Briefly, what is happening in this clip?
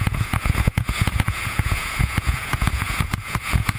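Wind buffeting the microphone over the rush of water under a windsurf board planing across chop, with a dense, irregular patter of slaps as the hull hits the waves.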